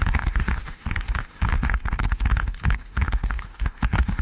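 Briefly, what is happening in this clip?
Skis running through deep powder snow: a rushing, swishing hiss that swells and fades in surges with the turns.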